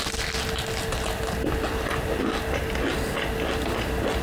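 A bite into crispy Nashville hot fried chicken, then close-up chewing with many small irregular crunches of the fried crust.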